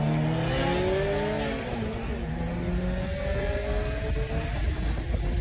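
BMW 335i's twin-turbo N54 straight-six at full throttle, heard from inside the cabin. The engine pitch climbs, drops at an upshift about one and a half seconds in, then climbs again until about four and a half seconds in, after which road and wind noise take over.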